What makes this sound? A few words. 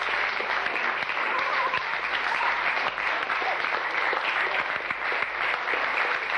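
audience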